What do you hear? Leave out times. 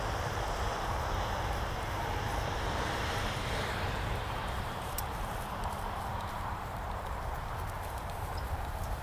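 Steady outdoor noise of wind on the microphone and road traffic passing close by.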